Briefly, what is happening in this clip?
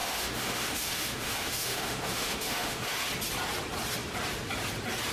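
A brush being worked along rough pallet-wood boards to lay on a clear coat: soft, repeated rubbing strokes, with a few sharper knocks now and then.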